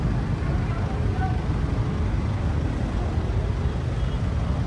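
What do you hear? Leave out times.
Street ambience of slow, queued traffic: a steady low rumble of car engines, with scattered voices of people walking by.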